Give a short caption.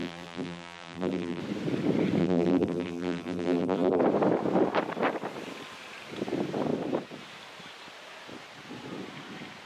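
Wind buffeting the microphone in irregular gusts.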